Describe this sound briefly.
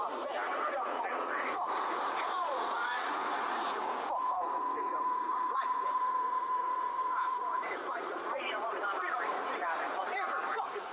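Tinny, thin-sounding police body-camera recording of men talking and arguing over one another.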